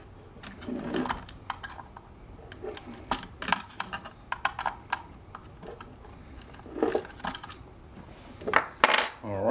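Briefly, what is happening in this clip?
Irregular metallic clinks and taps of a hand screwdriver and screws against the hoverboard's metal frame as the new wheel motor is tightened into place, with duller handling knocks in between.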